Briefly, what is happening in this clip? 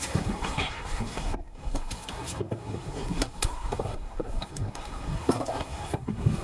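Old stair carpet being pulled up and torn off wooden stairs, with irregular scraping and many sharp knocks and clicks throughout.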